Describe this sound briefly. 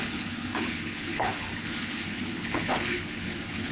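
A spatula stirring and turning rice with shrimp in a frying pan, with soft scrapes and knocks against the pan at irregular moments over a faint steady sizzle.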